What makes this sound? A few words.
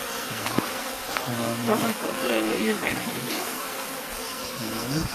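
honeybee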